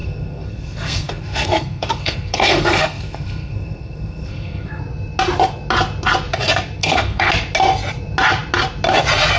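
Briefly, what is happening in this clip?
Spoon scraping and clinking against small bowls as ingredients are scraped out: a short run of rapid scrapes and taps.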